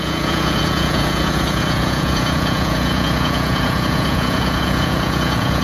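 Small Honda engine running steadily, belt-driving a sugarcane juice crusher.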